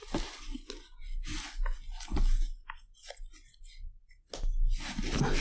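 Hands working a camera sling bag's strap and elastic: scattered rustling of the fabric, with a few sharp clicks from the strap hardware, two of them near the end.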